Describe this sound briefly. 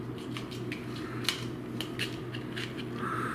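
Light plastic clicks and taps from handling an egg and fitting it into a handheld plastic egg cracker.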